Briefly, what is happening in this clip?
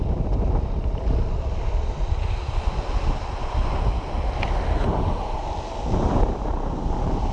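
Heavy wind buffeting the microphone over the steady rumble of longboard wheels rolling fast on asphalt, loud throughout and rising and falling with the gusts.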